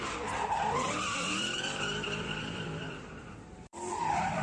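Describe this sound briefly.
BMW drift cars sliding with tyres screeching while the engines rev up and down repeatedly.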